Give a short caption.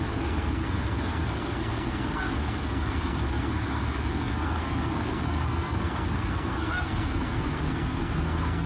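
Steady rushing splash of a pond's spray fountain.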